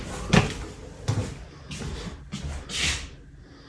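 Footsteps climbing stairs: sharp thuds about half a second apart, loud at first and fading after about a second, then a soft rustle near three seconds.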